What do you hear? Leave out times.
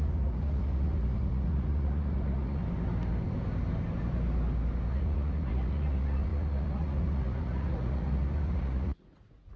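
Tender boat's engine running steadily under way with a low, even drone.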